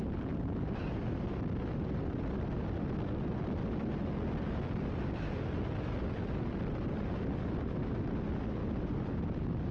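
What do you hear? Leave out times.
Ariel Atom 4's turbocharged 2.0-litre Honda four-cylinder engine driving on a race track, heard onboard from the open cockpit under heavy wind rush.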